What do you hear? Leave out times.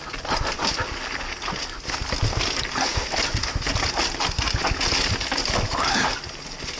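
Mountain bike riding down a rocky dirt trail: tyres crunching over dirt, stones and dry leaves, with the bike rattling and knocking over each bump and a steady rumble of wind on the camera microphone.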